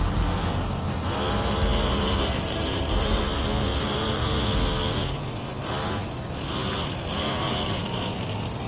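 A motor running steadily, its low rumble falling away about halfway through.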